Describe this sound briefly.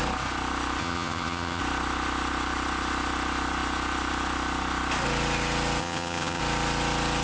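Harbor Freight 2500 PSI gas pressure washer running steadily, its 160cc 4 HP engine under the hiss of the spray.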